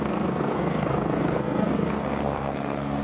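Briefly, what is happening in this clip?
Agusta A109 twin-turbine helicopter running with a steady rotor beat and a high turbine whine.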